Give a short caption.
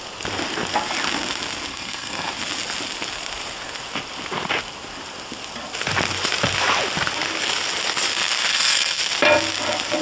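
Pieces of meat sizzling over hot charcoal in a wire grill basket.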